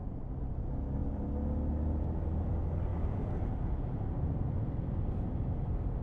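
Motorcycle being ridden on an asphalt road: a steady low rush of wind and road noise, with the engine's hum rising a little about a second in.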